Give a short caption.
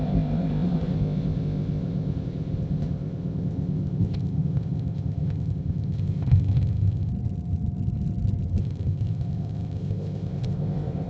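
Mini Cooper S with automatic gearbox heard from inside the cabin on a track lap.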